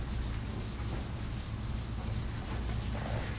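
Handheld whiteboard eraser wiping across a whiteboard: faint, repeated rubbing strokes.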